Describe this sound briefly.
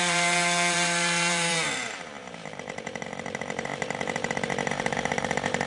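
HP 61 two-stroke nitro glow engine running at full throttle, cleanly two-stroking after its high-speed needle has been leaned, its pitch rising slightly as the needle is turned in further.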